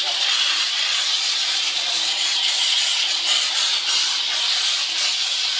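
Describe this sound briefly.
A jet of water from a hose spraying onto a motorcycle's rear wheel and frame, a steady hiss.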